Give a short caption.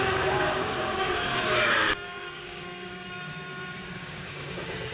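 Racing superbike engines revving loudly, their pitch falling and rising.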